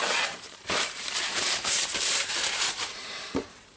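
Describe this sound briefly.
Handling noise: a cloth rag rustling, with a few sharp knocks and clicks of metal parts handled on a wooden workbench.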